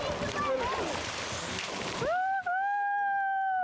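Sea water splashing and sloshing as men in waist-deep water heave one of them up onto another's shoulders for a jump. A little over two seconds in, the splashing stops and a long held shout or yell begins, breaking once briefly.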